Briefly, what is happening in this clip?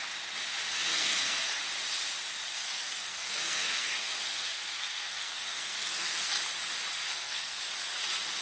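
Jet sprinkler throwing a long stream of water into tree foliage: a steady hiss of spray.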